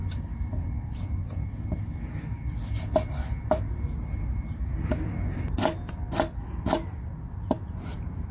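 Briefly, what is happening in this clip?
Broad-bladed knife chopping tomatoes on a plastic cutting board.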